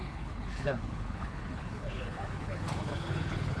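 Steady rumble of street traffic, with faint voices in the background.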